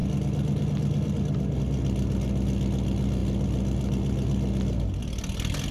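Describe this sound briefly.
A vehicle engine running steadily with a low hum.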